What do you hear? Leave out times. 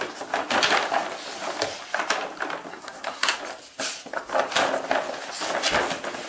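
Wine corks rattling and clattering against each other and the sides of a plastic box as a dog roots through them with its snout, searching for hidden food.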